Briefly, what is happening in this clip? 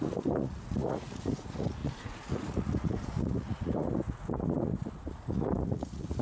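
Wind buffeting the microphone in rapid, irregular gusts.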